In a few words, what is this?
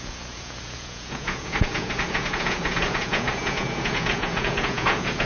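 typewriter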